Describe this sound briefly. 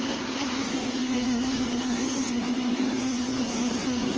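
Kapmix APG M30 anti-smog mist cannon running: its large fan and motor give a loud, steady drone with a strong constant hum and a wide rushing hiss over it.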